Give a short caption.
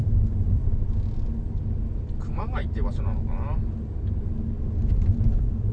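Steady low rumble of road and engine noise inside the cabin of a Honda Odyssey RB3 minivan driving slowly along a narrow mountain road.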